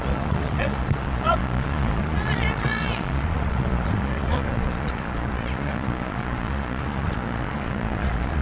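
Open-air soccer field with faint, scattered high-pitched voices of young players and people on the sidelines. A single sharp thump of a soccer ball being struck about half a second in is the loudest sound.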